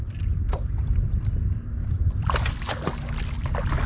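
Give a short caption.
Water around a small fishing kayak: a steady low rumble with small scattered ticks of water against the hull.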